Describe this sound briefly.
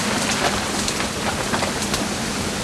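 Tall grass rustling and swishing steadily as a safari elephant wades through it.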